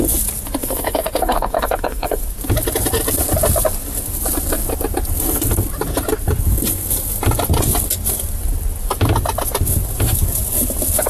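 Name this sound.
chicken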